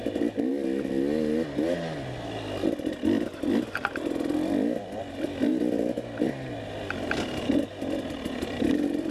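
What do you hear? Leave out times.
Enduro dirt bike engine pulling in first gear through tight trail, its pitch rising and falling again and again as the throttle is worked on and off, with scattered clatter and knocks.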